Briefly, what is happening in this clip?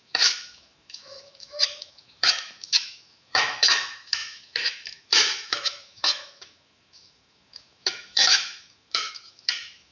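Metal slotted spoon knocking and scraping against a bowl while mashing cooked potato and garlic into a paste, in irregular strokes with short pauses.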